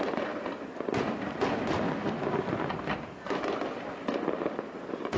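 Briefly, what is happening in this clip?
Aerial fireworks shells bursting in quick succession: a dense, continuous string of bangs, with several louder reports standing out from the rest.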